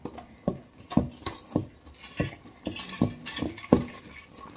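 A mixing utensil stirring brownie batter in a stainless steel pot, knocking against the metal sides about twice a second.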